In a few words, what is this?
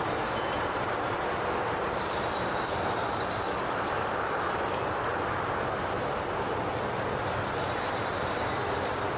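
animal chirps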